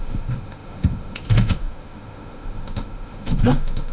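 Scattered clicks from a computer keyboard and mouse as software is being operated, the loudest about one and a half seconds in.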